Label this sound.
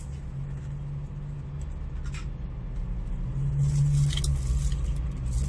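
background rumble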